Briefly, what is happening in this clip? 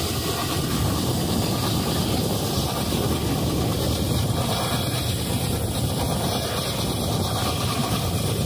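Train running along the line, heard on board: a steady, loud, even rush of noise with a lot of hiss, unchanging throughout.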